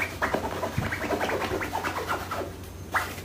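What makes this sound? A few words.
cat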